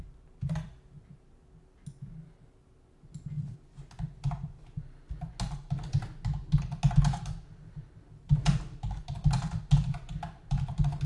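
Typing on a computer keyboard: a few scattered keystrokes at first, then quick runs of key clicks with short pauses between them.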